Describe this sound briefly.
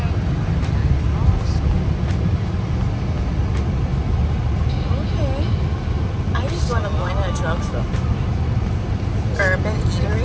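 Steady low rumble of a car's engine and tyres, heard from inside the cabin while the car drives slowly along a town street.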